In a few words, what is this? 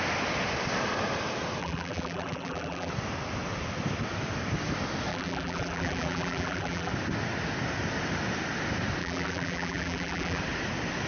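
ocean waves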